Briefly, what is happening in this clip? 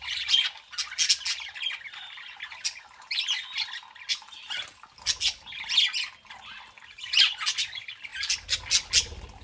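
A group of budgerigars chattering.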